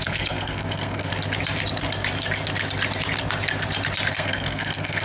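Wire whisk beating cream cheese and Greek yogurt in a glass bowl: quick, irregular clicks and taps of the metal wires against the glass. A steady low hum sits underneath.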